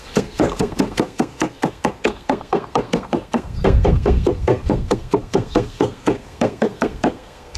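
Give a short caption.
Kitchen knife chopping fresh green herbs on a wooden cutting board: a few separate strokes.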